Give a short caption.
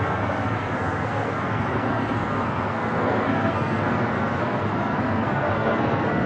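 Jet engines of an Airbus A319 on landing approach with gear down.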